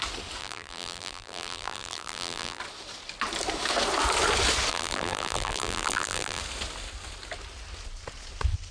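Dry leaf litter crunching and rustling underfoot, with scattered crackles, building to a loud, dense crunching about three seconds in that lasts a few seconds before easing off.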